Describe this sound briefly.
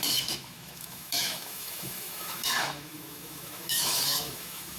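Sliced breadfruit and green beans sizzling in a metal wok while a utensil stirs and scrapes them. There are a few light clicks early.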